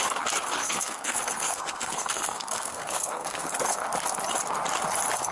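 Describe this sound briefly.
Quick, steady footsteps on the loose gravel ballast of a railroad track bed, each step a short crunch, heard from the walker's own body. A steady hiss runs underneath.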